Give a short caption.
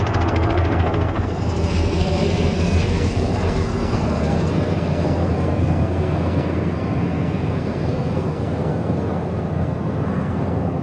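Leonardo AW139 twin-turboshaft helicopter flying away after takeoff: rapid rotor blade beat with a high turbine whine, fading steadily as it recedes.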